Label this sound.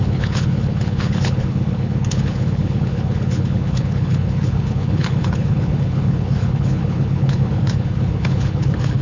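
paper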